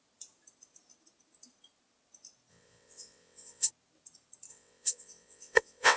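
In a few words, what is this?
computer mouse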